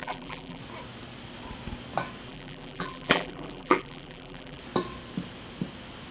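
Light taps and clinks of a wire-mesh flour sieve and a silicone spatula against a stainless steel mixing bowl while self-rising flour is sifted and spread: about ten scattered knocks, a few of them ringing briefly like metal.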